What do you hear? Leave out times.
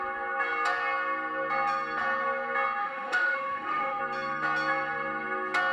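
Several bronze church bells, cast by Alexander Buchner in 1924, swinging and ringing together close up in the belfry.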